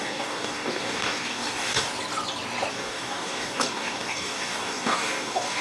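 Small clicks and taps of hands handling wires and crimp connectors in a plastic tackle box: one sharp click about two seconds in, a softer one near four seconds, over a faint steady hum.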